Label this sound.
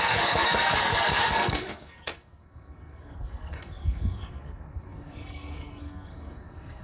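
engine cranking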